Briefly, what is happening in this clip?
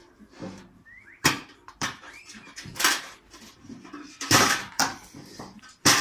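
Ash vacuum being unpacked: sharp clicks and knocks as the clamps on its drum are unsnapped and the motor head is lifted off.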